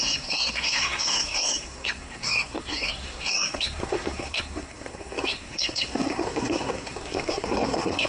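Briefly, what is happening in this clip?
Small birds calling.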